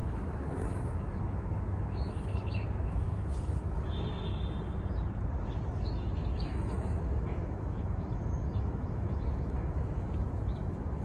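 Outdoor ambience: a steady low rumble with scattered small bird chirps over it, and one short repeated bird call about four seconds in.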